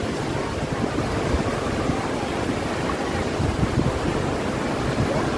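Wind buffeting the microphone in a steady low rumble, with surf washing on the beach behind it.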